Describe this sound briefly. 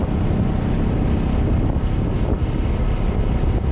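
Motorcycle engine running steadily while riding at speed, mixed with loud wind noise on the microphone.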